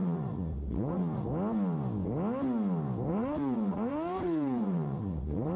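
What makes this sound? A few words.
motorcycle exhaust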